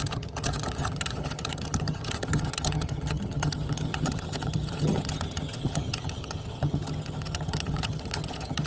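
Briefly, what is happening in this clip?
Wood fire burning in a rocket stove's steel firebox, the split sticks giving off many small irregular crackles and pops over a low steady rush.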